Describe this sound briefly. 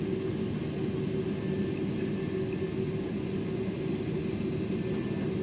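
Cabin noise of a Boeing 767-400ER taxiing at idle thrust, heard from a seat over the wing: a steady low rumble with one constant hum-like tone.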